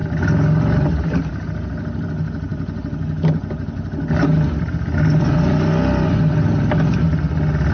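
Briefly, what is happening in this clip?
CFMoto CForce 1000 ATV's V-twin engine running under a varying throttle while riding, its pitch rising and falling.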